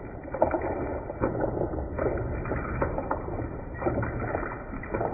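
Slowed-down water splashing from super slow-motion playback: a deep, muffled, irregular rushing with swells every second or so.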